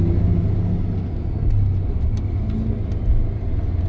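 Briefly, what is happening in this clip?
Bus engine and road rumble heard from inside the cabin, a steady deep drone.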